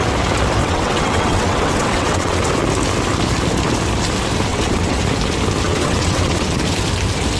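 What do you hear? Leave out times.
Torrential rain at black-rainstorm-warning strength pouring steadily onto a flooded road and pavement.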